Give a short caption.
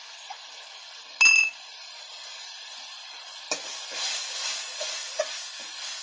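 Curry ingredients frying in hot oil in a kadai over a wood fire.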